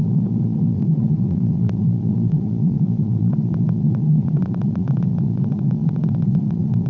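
Steady low rumble of a jet airliner's cabin in cruise flight, heard from inside the cabin by the window. A run of faint light clicks comes through in the middle.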